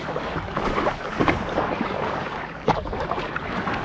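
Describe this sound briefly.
Water splashing and lapping around an inflatable paddle board as a double-bladed kayak paddle dips in stroke after stroke, with irregular sharper splashes.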